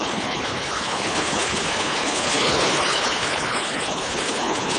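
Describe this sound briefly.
Ocean surf breaking and washing up onto a sandy beach.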